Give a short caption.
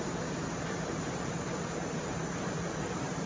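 Steady machine noise: a constant low hum under a broad, even whir that does not change or pause.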